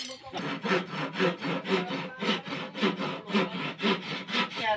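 Hand saw cutting a wooden board with steady back-and-forth strokes, about two a second, stopping shortly before the end.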